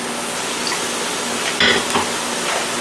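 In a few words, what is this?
frying pan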